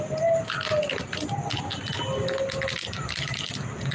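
Handling noise close to the microphone: a quick, irregular run of small clicks and light taps as hands work a small object.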